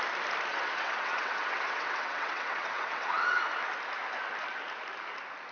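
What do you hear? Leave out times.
Audience applauding.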